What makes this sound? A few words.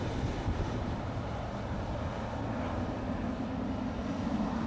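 airplane engine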